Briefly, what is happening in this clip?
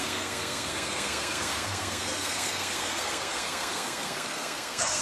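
Steady rushing splash of a shoal of sardines leaping at the surface around a fire-fishing boat, over the low hum of the boat's engine.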